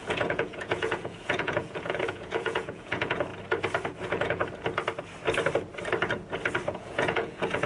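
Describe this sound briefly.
Sailboat winch being cranked with a winch handle, its ratchet pawls clicking in quick repeated rattling bursts as the handle turns.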